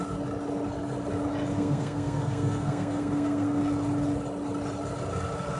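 Homemade CNC engraver at work: its handheld rotary-tool spindle runs with a steady whine while the salvaged laser-printer stepper motors drive the gantry, giving a rough mechanical whirr underneath.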